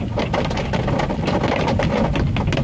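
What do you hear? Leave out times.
Rain pattering on a car's windshield and roof, heard from inside the car as a dense spatter of sharp drop hits over a steady wash.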